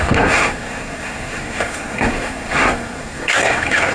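A few faint, scattered rustles and knocks of handling or movement, with a louder cluster about three and a half seconds in.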